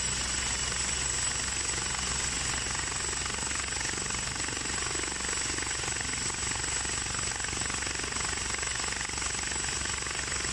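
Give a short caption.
Airbus H175 helicopter's twin Pratt & Whitney PT6C-67E turboshaft engines running steadily on the ground with the main rotor turning. A steady high turbine whine sits over a low drone.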